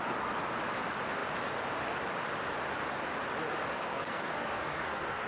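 Creek water running over a shallow rock ledge and riffle, a steady even rush of water. A single small click about four seconds in.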